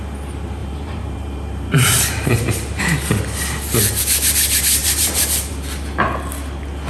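Rubbing and scraping on a cutting board during dough work. It starts about two seconds in with a few dull knocks, turns into a quick, even rasping, and stops a little past halfway.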